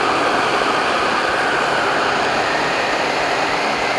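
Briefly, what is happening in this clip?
Hot air rework station blowing a steady hiss of air through its nozzle onto a PS4's MN864729 HDMI chip, with a faint whine under it. The air is turned down a little and set at 485 °C, the heat it takes to melt lead-free solder and free the chip.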